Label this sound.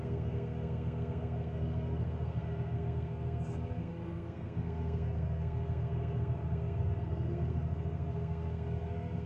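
excavator engine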